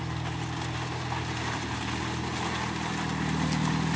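A car driving slowly across a bamboo bridge. Its low engine hum grows louder as it comes closer, with faint crackling from the bamboo deck under its tyres.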